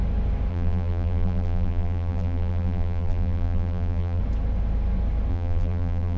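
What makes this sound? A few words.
crane engine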